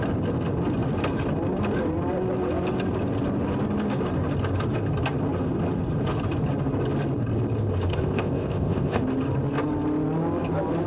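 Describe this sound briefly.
Rally car's engine heard from inside the cabin while driven hard on a gravel stage.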